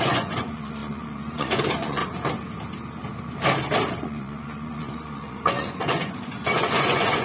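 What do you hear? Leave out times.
Hyundai excavator's hydraulic rock breaker hammering over the steady running of the excavator's diesel engine.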